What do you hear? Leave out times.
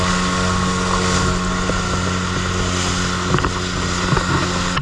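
Small motorboat's engine running steadily at cruising speed, a constant low drone, with water rushing along the hull.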